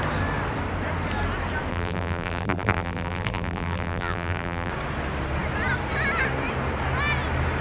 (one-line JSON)
{"title": "Villers-sur-Mer, France - Greenwich", "date": "2017-04-08 17:40:00", "description": "Ambiant on the beach (children taping on metal ramp, and noisy motor bike passing) at Greenwich Meridian, Villers-sur-mer, Normandy, France, Zoom H6", "latitude": "49.33", "longitude": "0.00", "altitude": "2", "timezone": "Europe/Paris"}